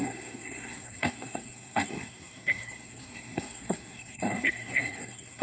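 Hoe blade chopping and scraping through loose garden soil, in irregular strikes about eight times. A few short high chirps come in between, over a steady thin high whine like an insect.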